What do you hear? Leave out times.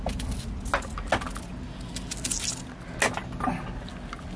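Onion being sliced by hand with a small knife over a plate: faint crisp cuts and about eight irregular sharp clicks on the plate.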